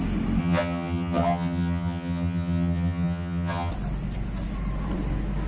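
A few short, sharp plastic clicks and taps as hands handle a tube of joined small plastic Yakult bottles, the sharpest about half a second in, over a low steady hum.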